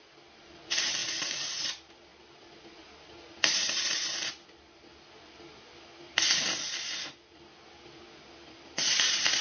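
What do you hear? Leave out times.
Stick (arc) welding.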